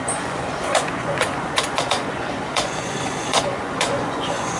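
Irregular sharp clicks, about eight of them spread over a few seconds, over a faint steady hiss, with a brief faint high tone near the end.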